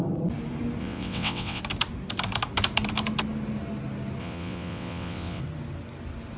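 A quick, irregular run of a dozen or so sharp clicks lasting about two seconds, over a low steady hum.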